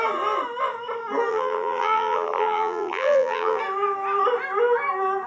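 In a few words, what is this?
dog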